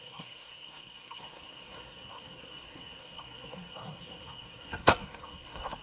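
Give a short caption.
A steady, high, thin insect trill runs throughout. Over it come a few sharp knocks and rustles as tent gear is handled and set down on gravel.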